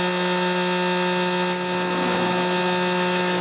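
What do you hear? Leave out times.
Kubota tractor engine running in sped-up footage, heard as a steady high-pitched whine.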